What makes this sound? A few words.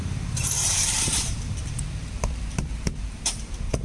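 tape peeling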